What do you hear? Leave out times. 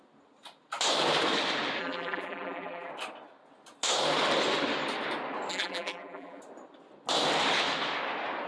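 Benchrest rifles firing single shots along a roofed firing line: about eight sharp reports at irregular intervals, each trailing off in a long echoing decay.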